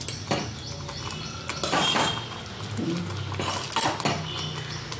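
Steel spoon stirring thick oats porridge in a steel pot, clinking against the pot's side several times at uneven intervals, with soft scraping in between.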